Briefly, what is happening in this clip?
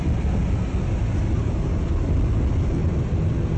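Vehicle driving, heard from inside the cabin.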